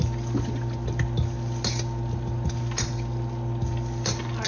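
Silicone spatulas scraping and knocking against a stainless steel mixing bowl while tossing raw chicken wings in flour and cornstarch, with irregular clicks and soft wet squishes of the coated wings. A steady low hum runs underneath.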